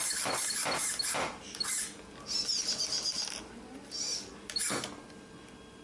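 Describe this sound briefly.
The lift servo of an RC4WD snow plow on an RC crawler, whirring in short bursts as the plow is raised and lowered.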